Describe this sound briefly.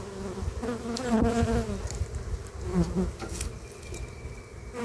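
Italian honey bees buzzing around an opened hive.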